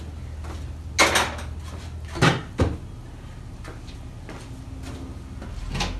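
A few sharp knocks and clunks of handling in a workshop over a steady low hum, with a low rumble swelling near the end.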